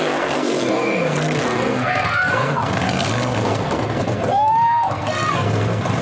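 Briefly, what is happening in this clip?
Freestyle mud truck's engine revving hard, its pitch climbing and dropping over and over as the throttle is worked, with short lifts off the throttle between runs.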